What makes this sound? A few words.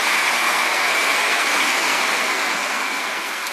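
train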